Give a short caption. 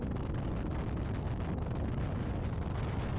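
Beechcraft Bonanza B35's six-cylinder horizontally opposed piston engine and propeller running steadily as the plane taxis, heard close up from the cowling with wind on the microphone.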